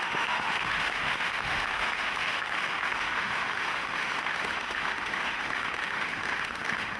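Audience applauding steadily in a theatre hall, a dense patter of many hands clapping.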